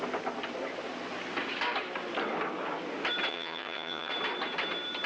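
Pinball machine in play: a dense run of mechanical clicks and clacks, with a steady high tone that switches on about halfway through and cuts off about two seconds later.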